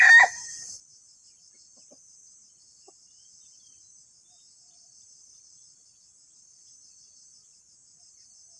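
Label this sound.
rooster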